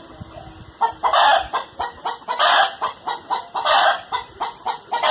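Chickens cackling in a run of short, separate squawks, roughly one or two a second.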